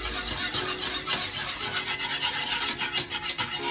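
Wire whisk beating eggs and sugar in a bowl, its wires scraping against the bowl in quick, even strokes.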